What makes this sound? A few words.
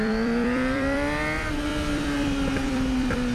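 motorcycle engine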